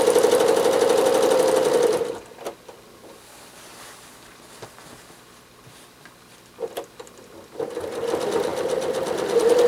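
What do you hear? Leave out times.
Janome Horizon 7700 sewing machine running at stitching speed for free-motion quilting, its hum wavering slightly in pitch.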